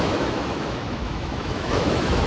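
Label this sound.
sea waves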